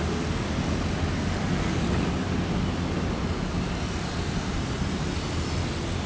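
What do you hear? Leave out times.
Busy street traffic dominated by a stream of motor scooters passing, their small engines running with tyre and road noise.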